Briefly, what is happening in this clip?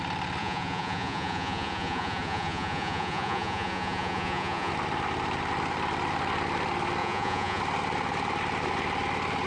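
Zubr 15 hp mini tractor's engine running steadily under load while its rear rotary tiller works the soil.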